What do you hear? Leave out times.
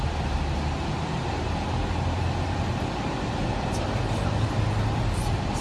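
Steady low road and engine noise inside a car's cabin while it is driven along a highway.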